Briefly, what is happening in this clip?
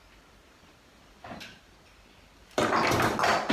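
Handling noise from plastic juicer parts: a few small clicks.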